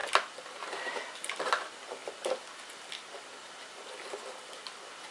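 Light clicks and taps of a small plastic servo and its wires being handled and pressed into place on a foam model plane, with a sharper click about a third of a second in and another near the end.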